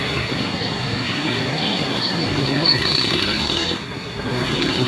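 Engine and road noise heard from a moving vehicle in street traffic, a steady dense rumble that dips briefly about four seconds in.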